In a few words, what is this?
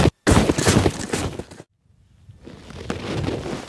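footsteps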